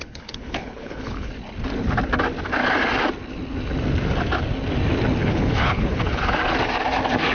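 Mountain bike descending fast on dry dirt singletrack: wind rushing over the microphone, with knobby tyres rolling and crunching over dirt and loose stones and a few clicks and rattles from the bike. The rushing grows louder about one and a half seconds in as speed builds.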